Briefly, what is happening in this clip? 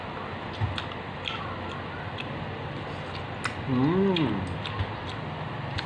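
Close-up mouth sounds of eating ripe mango flesh off the skin: scattered wet clicks and lip smacks over a steady background hiss.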